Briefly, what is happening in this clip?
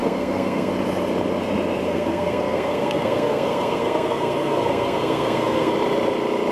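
Yamaha XT1200Z Super Tenere's parallel-twin engine running under way, picked up by a mic inside the rider's helmet.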